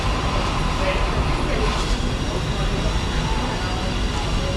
Sound effects > Human sounds and actions
MALLORCA TOWN 01
Recorded around a mixed-use neighbourhood of Palma in the early evening. A side street near a busier main road. Recorded with a Zoom H6, compressed slightly
foley, mallorca, ambience, town